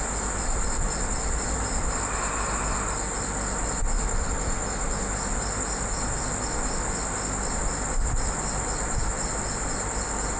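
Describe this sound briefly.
Steady high-pitched insect chirring with a fast even pulse, with a few soft low thumps now and then.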